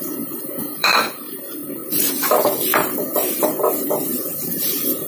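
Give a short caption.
A wooden spatula scrapes thick ground chana dal paste into a non-stick kadhai and pushes it around, with scraping and several sharp knocks against the pan.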